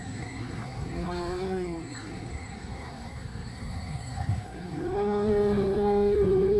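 Electric motor and propeller of a radio-controlled park-flyer biplane. Its whine rises and falls in pitch with the throttle, then from about four and a half seconds in it holds a louder, steady high-throttle whine as the plane hangs nose-up in a hover.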